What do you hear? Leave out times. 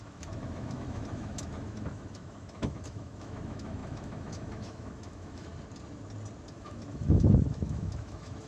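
Truck engine running while driving, heard from inside the cab, with scattered small rattles and clicks.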